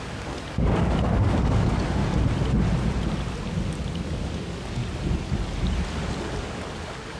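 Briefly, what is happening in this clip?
Thunderstorm with steady rainfall.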